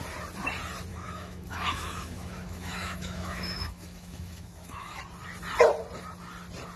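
A dog gives a few short barks, the loudest about five and a half seconds in.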